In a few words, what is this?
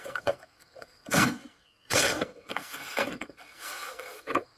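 tool strikes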